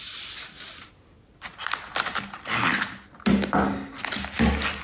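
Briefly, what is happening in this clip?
Plastic packaging bags crinkling and rustling as they are handled and opened by hand.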